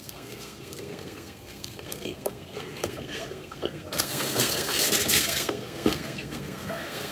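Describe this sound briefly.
Close-miked biting and chewing of boiled corn on the cob: crunching kernels, wet mouth clicks and lip smacks, with a couple of short hums of enjoyment.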